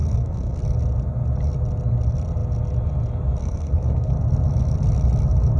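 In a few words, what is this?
car road noise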